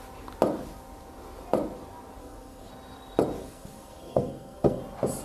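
Marker pen knocking against a whiteboard while writing numbers: six sharp taps at uneven spacing, the last three closer together.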